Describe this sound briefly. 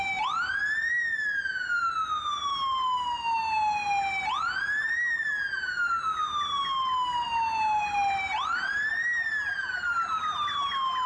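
Police siren on a slow wail.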